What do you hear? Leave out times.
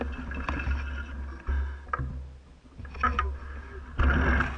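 Wind buffeting the microphone of a camera on a mountain bike riding a grassy dirt trail, with the bike rattling and knocking over bumps.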